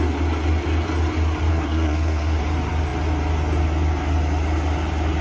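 Diesel engine of a BOMAG single-drum road roller running steadily as it drives over a gravel road, a constant deep rumble.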